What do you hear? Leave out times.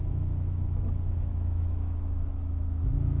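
2019 Mercedes-AMG G63's 4.0-litre twin-turbo V8 running under way, a steady deep engine note whose pitch steps up and down several times as the load and revs change.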